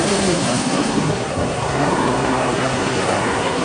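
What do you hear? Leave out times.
Road traffic going by: a tour bus's engine and passing cars, a steady rumble that swells and fades as vehicles pass.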